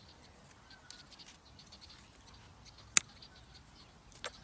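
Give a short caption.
Bonsai cutters snipping twigs on a ta-ko (Diospyros) bonsai.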